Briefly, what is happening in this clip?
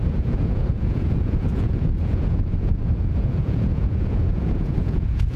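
Strong wind buffeting the microphone: a loud, steady, low rumble of gusts blowing across an open frozen lake, with fine snow drifting over the surface.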